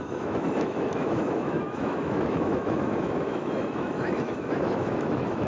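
Steady loud rushing noise over an outdoor football pitch, with occasional faint distant voices.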